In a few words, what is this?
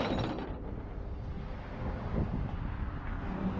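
tow chain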